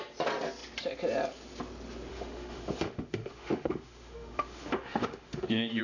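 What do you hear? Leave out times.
A stand mixer's stainless steel bowl and beater being handled, with irregular clinks and knocks of metal against metal and the counter.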